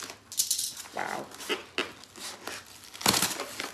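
Packaging rustling and crinkling in short bursts as an item is unpacked from a box. The loudest rustle comes about three seconds in.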